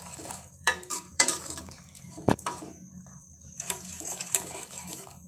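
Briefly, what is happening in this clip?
Metal ladle stirring thick sambar in a metal pan, with irregular clinks and scrapes of the ladle against the pan.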